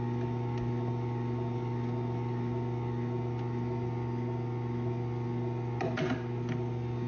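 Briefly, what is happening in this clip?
Electric juicer's motor running with a steady hum.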